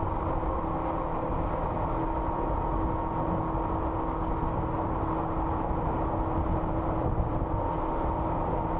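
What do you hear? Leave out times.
Seibu 101 series electric train running, heard aboard motor car MoHa 247 with its resistance-controlled traction motors.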